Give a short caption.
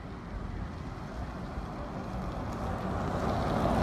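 A vehicle passing by.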